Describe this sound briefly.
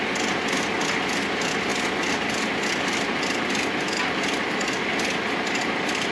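Steady running noise inside a DAF XF truck cab on the move.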